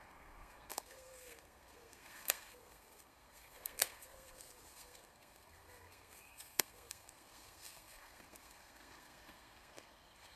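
Sharp snaps of white campion stems breaking as the leaves are picked by hand, four in all, about a second, two, three and a half and six and a half seconds in, the last the loudest, with brief rustling of the foliage near the start.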